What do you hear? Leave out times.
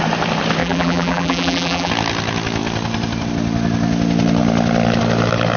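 Firefighting helicopter's rotor and turbine engine running steadily, a drone with fast, regular blade chop.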